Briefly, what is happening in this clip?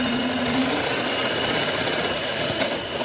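Electric hand mixer whisking beaten eggs in a glass bowl: a steady motor whine over the churning, splashing beaters, with occasional clicks of the beaters against the bowl.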